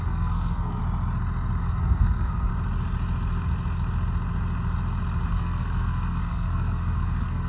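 Tractor engine idling steadily.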